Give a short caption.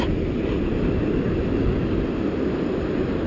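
Strong wind buffeting the microphone as a steady low rumble.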